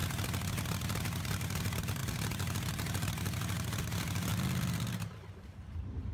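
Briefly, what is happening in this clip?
Drag race car engine.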